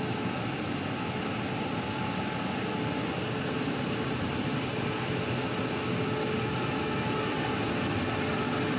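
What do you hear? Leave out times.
Taiwan Railway E1000-series push-pull electric power car starting off from a station: a steady hum.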